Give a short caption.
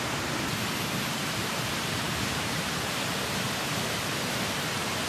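River water rushing steadily.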